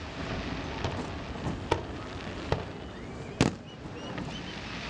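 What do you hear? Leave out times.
Aerial fireworks display: about five sharp shell bursts go off.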